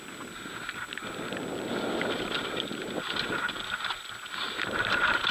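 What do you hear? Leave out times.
Bicycle riding downhill on a forest dirt trail: tyres rolling over the ground and the bike rattling, with many small clicks over bumps. Wind on the microphone rises and falls in long swells with speed.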